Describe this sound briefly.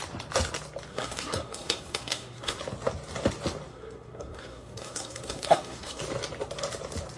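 Baseball card packs and their cardboard blaster box being handled and opened: wrappers crinkling and tearing among a steady run of small irregular clicks and rustles.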